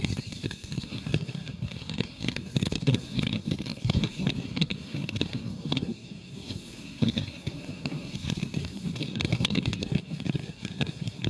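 Wind buffeting a helmet camera's microphone in ragged, crackling gusts, with parachute and wingsuit fabric flapping in the airflow as the jumper spins under a canopy with twisted lines.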